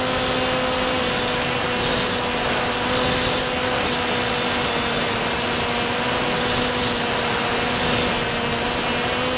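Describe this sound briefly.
Electric motor and propeller of a C1 Chaser FPV model plane in flight, heard from on board: a steady whine over the rush of air.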